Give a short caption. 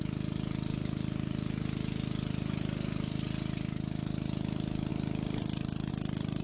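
A small engine ticking over at a pulsing idle.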